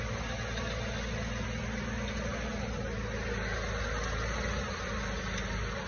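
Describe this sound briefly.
CAT D3C crawler dozer's diesel engine running steadily.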